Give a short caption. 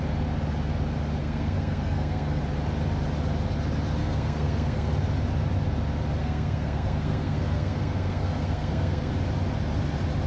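Diesel freight locomotives working under load as a freight train climbs a steep mountain grade, a steady engine drone with train noise.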